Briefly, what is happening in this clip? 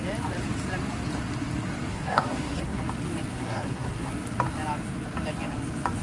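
Pork and sliced onions frying in a nonstick pan while being stirred with a wooden spatula: sizzling, with scattered scrapes and knocks of the spatula against the pan, over a steady low rumble.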